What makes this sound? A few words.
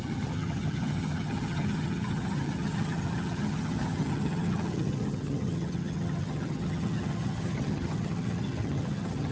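engine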